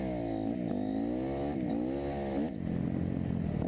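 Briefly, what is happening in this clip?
Dirt bike engine being ridden hard, heard from the rider's seat: the revs rise and fall again and again as the throttle is opened and closed along a bumpy track.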